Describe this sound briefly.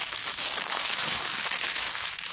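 Plastic shrink-wrap being torn and peeled off a Blu-ray case by hand: a long run of crinkling and tearing with a few sharp clicks.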